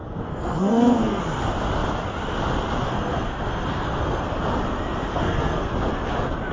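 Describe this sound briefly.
Model plane's motor heard from a camera mounted on the plane.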